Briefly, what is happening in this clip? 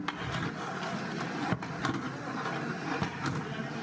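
A long-handled paddle stirring thick haleem in a large metal cooking pot, with occasional sharp knocks of the paddle against the pot, over a steady background noise.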